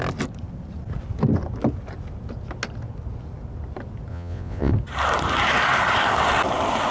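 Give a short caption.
Protective film and paper wrapping being peeled and torn off a new car's panels and glass, crinkling and tearing in spells, with a few sharp clicks between them.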